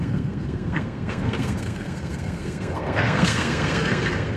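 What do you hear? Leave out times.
Freight train tank cars rolling past, their steel wheels clacking over the rail joints with a steady rumble and a few sharper knocks.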